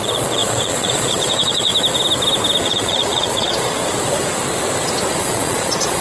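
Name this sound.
insect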